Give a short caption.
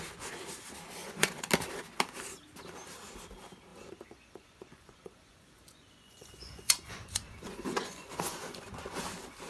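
Hands handling a cardboard box: rustling, scraping and knocks of cardboard as its flaps are folded shut on a wooden table, with scattered sharp clicks.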